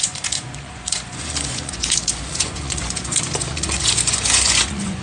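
Clear plastic wrapper crinkling as it is handled and unwrapped, in several short rustles, the longest about four seconds in, over a steady low hum.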